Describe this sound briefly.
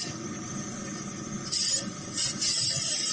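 Bench drill running, its 10 mm twist drill cutting into a metal workpiece cooled with water. A steady motor hum runs under a harsh scraping hiss that surges several times.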